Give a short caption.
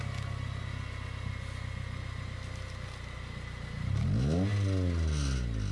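2002 Acura RSX Type S's 2.0-litre four-cylinder running steadily through a Borla cat-back exhaust.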